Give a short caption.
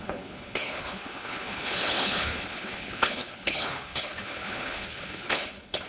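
A metal spatula scrapes and knocks against a hot pan and a steel plate as boiled taro stolons are scraped out. Steam hisses and sizzles off the pan, loudest early on.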